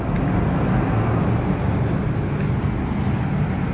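Road traffic: a car drives past close by over a steady low engine hum.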